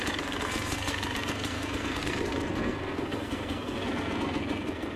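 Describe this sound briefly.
Dirt bike engine revving up and down as the bike is ridden over a trail, its pitch rising and falling with the throttle.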